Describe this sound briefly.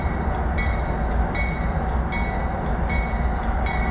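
BNSF freight train led by GE diesel locomotives approaching and passing, engines rumbling steadily.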